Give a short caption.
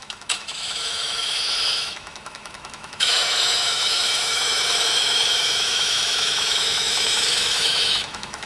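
Wood lathe spinning a wooden workpiece while a hand-held turning tool cuts into it.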